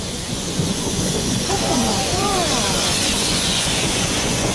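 Steam hissing steadily from a narrow-gauge steam locomotive, with voices in the background.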